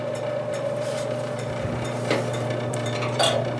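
Whitfield pellet stove's blower running with a steady hum on its low setting, with a couple of light metallic clicks, one about two seconds in and another about a second later.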